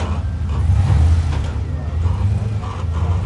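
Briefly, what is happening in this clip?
Rock-crawler buggy's engine running with a low, steady rumble as it works up a near-vertical sandstone ledge.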